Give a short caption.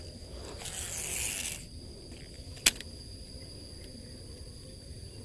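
Insects droning steadily in a single high tone, over the handling of a baitcasting rod and reel.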